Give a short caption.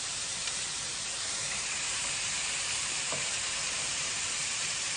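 Butter and flour sizzling in a frying pan as they cook into a roux, stirred with a wooden spoon.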